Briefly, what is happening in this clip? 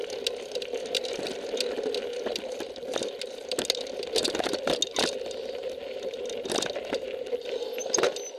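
Mountain bike riding over a rocky dirt trail: continuous rattle and clatter of the bike and mounted camera, with a steady buzz underneath and frequent sharp knocks from rocks.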